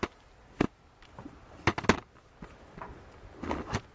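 A string of sharp, irregular knocks and bumps, about six strikes with a cluster just before the end, from climbing on a backyard playset while handling the camera.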